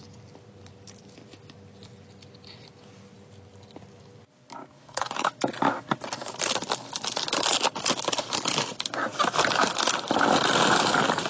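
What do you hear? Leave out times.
Plastic pet-treat pouch crinkling and rustling as it is handled and tipped over a plastic storage container, in two long stretches. Between them comes a quieter spell of faint clicks and crunches as the cat chews a freeze-dried treat.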